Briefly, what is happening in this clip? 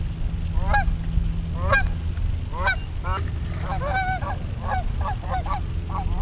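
A flock of geese honking, returning to the pond.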